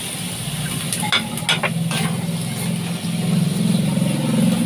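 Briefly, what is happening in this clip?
A spatula knocking against a plate and the rim of a wok as ingredients are scraped in.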